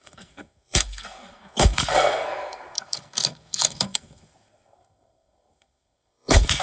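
Rifle shots: three sharp cracks, one about half a second in, one just after it and one near the end, each trailing off in a long echo, with a few light clicks between them.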